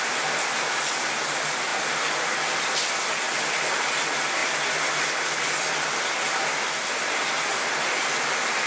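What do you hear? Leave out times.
Light rain shower falling on a cruise ship's mostly metal balcony and railing: a steady, dense rain noise with the odd sharp tick of a single drop, the sound rattling around the metal. A low steady hum runs underneath.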